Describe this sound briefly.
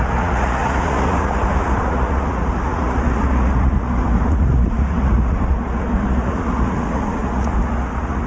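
Street traffic: cars passing on the road in a steady wash of engine and tyre noise.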